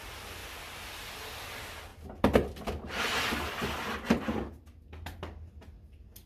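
A large cardboard box scraping as it slides across a tabletop, then sharp knocks and a loud rustling stretch as it is handled and set in place. A few light taps and clicks follow.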